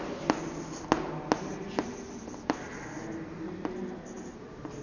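Chalk writing on a chalkboard: light scratching strokes with a string of sharp taps as the chalk meets the board, the taps coming more often in the first half.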